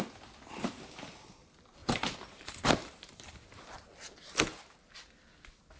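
Irregular knocks and thuds of objects being handled and set down, a few on their own with short pauses between, the loudest about halfway through.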